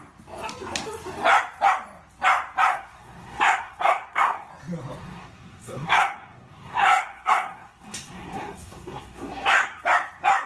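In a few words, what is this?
dog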